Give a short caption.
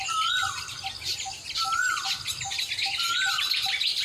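Forest birds calling together.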